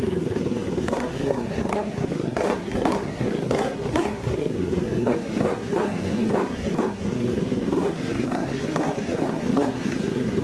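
Honda CRF250L single-cylinder engine running through a freshly fitted FMF Q4 silencer and Megabomb header, with the spark arrestor removed. It idles steadily, with a series of short throttle blips through the middle.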